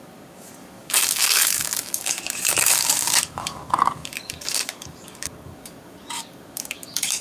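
Thin plastic wrapper crinkling and tearing for about two seconds as a wide tapioca drink straw is unwrapped, followed by a few light clicks and taps.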